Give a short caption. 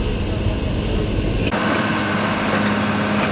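City street noise with passing traffic and a low rumble of wind on the microphone.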